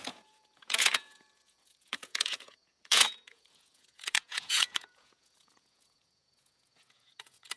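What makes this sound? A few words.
shotgun shells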